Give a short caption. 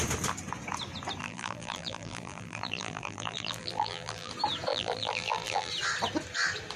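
Chickens clucking amid many quick, high chirps.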